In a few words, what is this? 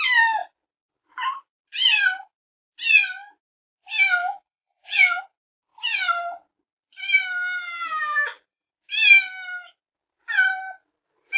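cat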